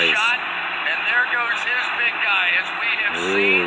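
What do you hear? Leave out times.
Televised American football broadcast heard through a TV speaker: commentators talking over a steady roar of stadium crowd noise.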